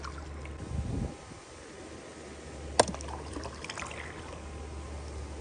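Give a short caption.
Water lapping and trickling against a small inflatable boat over a low steady rumble.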